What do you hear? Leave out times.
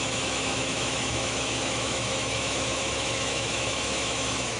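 Ninja countertop blender motor running steadily at full speed, chopping celery and other green vegetables with a little water for green juice.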